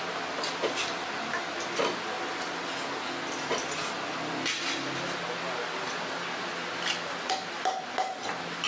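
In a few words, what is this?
hammer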